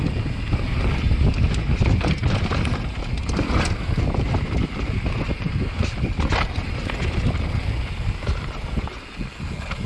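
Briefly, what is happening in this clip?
Mountain bike riding fast down a rocky trail: a steady rumble of tyres over rock and wind buffeting the microphone, with frequent sharp knocks and rattles as the bike hits rocks.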